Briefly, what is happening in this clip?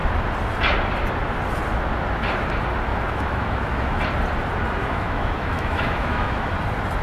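A car driving: steady engine and road rumble.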